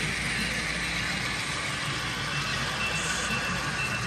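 N scale model trains rolling past on several close parallel tracks, a steady rumble of wheels and small motors under the general noise of a large exhibition hall.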